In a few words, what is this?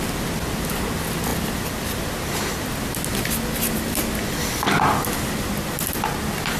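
screwdriver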